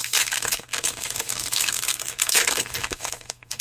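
Foil trading-card pack wrapper being torn open and crinkled by hand, an irregular crackling that dies away shortly before the end.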